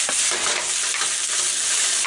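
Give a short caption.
Fried rice sizzling in a nonstick wok while a wooden spatula stirs and tosses it: a steady hiss of frying broken by many quick scrapes and knocks of the spatula against the pan.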